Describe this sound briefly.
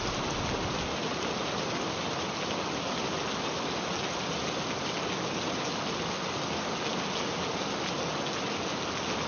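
Steady rain falling, an even hiss with the fine patter of individual drops.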